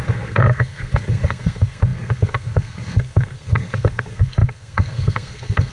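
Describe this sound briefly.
Fishing kayak's hull moving through choppy sea, a constant quick patter of water knocking and slapping against it.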